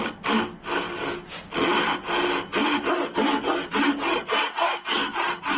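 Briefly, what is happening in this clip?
Fine-toothed hand saw cutting through a wooden board in quick, short strokes.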